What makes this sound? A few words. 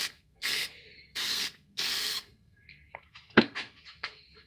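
spray can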